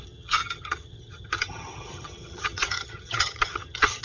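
Survival shovel's blade being screwed onto its handle on a reverse thread: irregular light metallic clicks and ticks as the parts are twisted together.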